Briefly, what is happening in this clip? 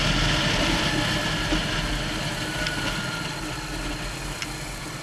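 Motorcycle engine and wind noise while riding, growing gradually quieter as the bike slows, with three small clicks along the way.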